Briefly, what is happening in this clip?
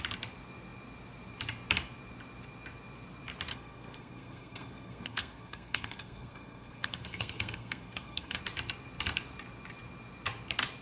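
Typing on a computer keyboard.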